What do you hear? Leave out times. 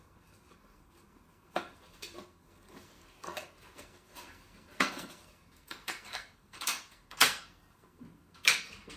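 Whirlpool front-load washer running a cycle, with irregular clicks and knocks over a faint low hum.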